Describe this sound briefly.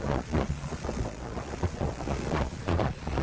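Wind buffeting the microphone over a steady low rumble as a fast boat runs over open sea, with repeated splashes of spray off the hull.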